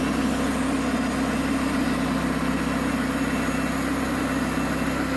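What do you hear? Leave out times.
Norwood LumberPro HD36 portable bandsaw mill running steadily under power, its engine and band blade sawing through a squared log.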